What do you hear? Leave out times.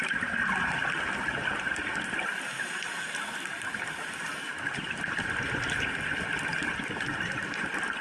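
Underwater sound of a scuba diver breathing through a regulator.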